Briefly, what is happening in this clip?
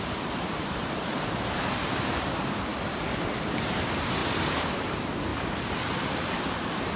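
Gulf of Mexico surf breaking in small waves and washing up the sandy shore, a continuous rushing wash that swells louder a couple of times. Wind buffets the microphone.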